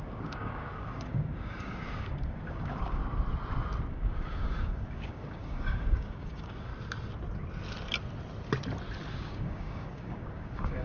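Wind buffeting the microphone and water slapping against a small boat's hull, with faint muffled voices and a few light clicks.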